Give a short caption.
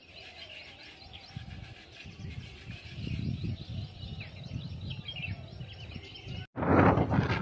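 Birds chirping over a low rumble.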